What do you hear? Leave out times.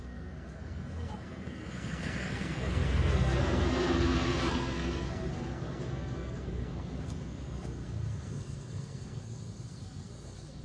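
Zipline trolley running along a steel cable with a rushing whir.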